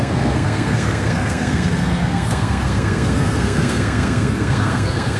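Busy outdoor street ambience: a steady low rumble of motorbike traffic with people talking in the background.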